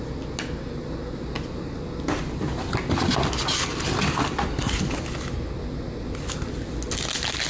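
Foil trading-card pack wrapper crinkling as it is handled, with a few light clicks at first and crackles from about two and a half seconds in. A denser burst of crinkling near the end as the pack is torn open.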